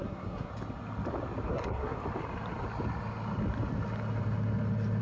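Aston Martin V12 engine idling with a low gurgling burble, a steady tone that grows steadily louder.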